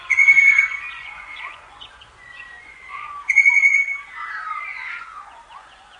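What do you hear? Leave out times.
Eastern rosella calling.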